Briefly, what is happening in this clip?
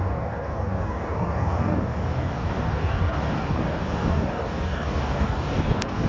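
City street traffic with Vienna trams running on street track among passing cars, a steady low rumble.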